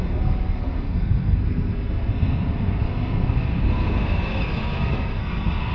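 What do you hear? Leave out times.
Steady outdoor street noise: a continuous low rumble with a faint drone throughout.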